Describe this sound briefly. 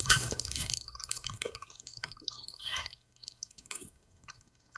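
Bicycle rattling and clicking irregularly as it rolls over bumpy grass, in scattered bursts with quieter gaps between.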